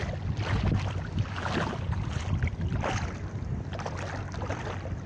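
Feet in slide sandals wading through shallow water over a pebble bed, a splash and swish of water with each step.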